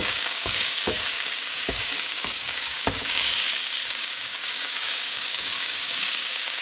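Blackened red snapper pieces sizzling in a nonstick frying pan, with a steady hiss. A plastic slotted spatula scrapes and knocks against the pan about six times in the first three seconds as the pieces are worked and lifted, and the sizzle eases a little near the end.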